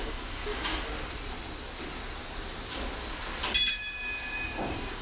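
Paddle steamer Waverley's triple-expansion steam engine running under way, a deep rumble with recurring beats of its strokes. About four seconds in, a single bell-like ring sounds and fades, in keeping with the engine-room telegraph dinging an order.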